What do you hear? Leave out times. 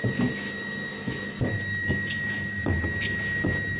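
Dough being handled on a wooden cutting board: scattered soft knocks as hands press and slap it on the board.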